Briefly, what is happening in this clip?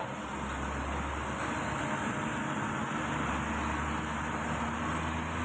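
Engine and road noise of a moving passenger vehicle, heard from inside the cabin by an open side window: a steady low engine drone under a loud, even rush of road and traffic noise.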